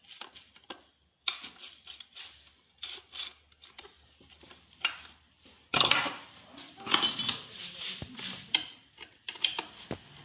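Metal hand tools clinking and scraping on a bush cutter's clutch housing as its bolts are tightened, a thin driver and then a 10 mm T-handle wrench: many short sharp clicks, busier and louder from about five and a half seconds in.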